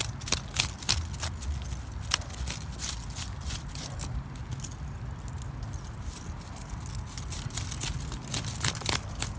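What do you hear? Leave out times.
Irregular sharp clicks and scraping of rock chips and gravel as a geode embedded in a rock outcrop is dug and pried at with a stick, coming in two busy spells.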